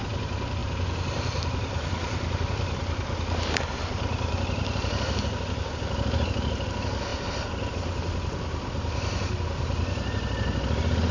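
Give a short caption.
Motorcycle engine running at low speed, heard from the rider's seat, its low rumble swelling now and then as the throttle opens and closes.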